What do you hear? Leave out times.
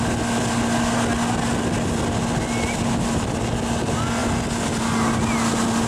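Towing motorboat's engine running steadily under way, a constant hum, over the noise of rushing wake water and wind.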